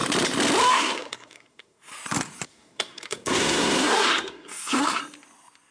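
Pneumatic impact wrench with a 21 mm socket spinning lug nuts off a car wheel in several bursts, its pitch rising and falling with each pull of the trigger.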